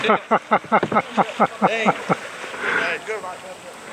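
People laughing hard in a quick run of short 'ha-ha' bursts, with a second, higher voice calling out in the middle.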